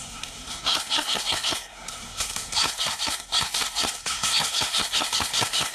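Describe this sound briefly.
Airsoft gun firing rapid shots: a short fast run of about eight.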